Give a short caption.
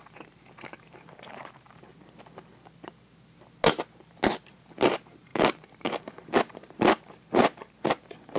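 Crisp pickled daikon (tō-shibori daikon) being bitten and chewed close to the microphone.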